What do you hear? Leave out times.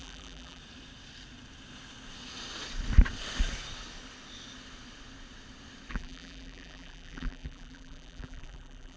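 Surf washing and breaking over coastal rocks, with wind on the microphone, steady throughout.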